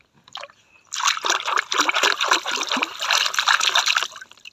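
Water splashing and sloshing in a shallow plastic tub as a small plastic toy animal is swished through it by hand. It starts about a second in and lasts about three seconds.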